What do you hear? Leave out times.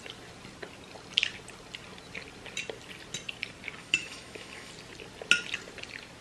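Metal forks clinking and scraping now and then against ceramic plates, with two louder clinks that ring briefly late on.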